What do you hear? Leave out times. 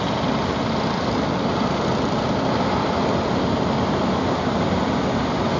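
Steady, even rush of sea surf breaking along a rocky shore.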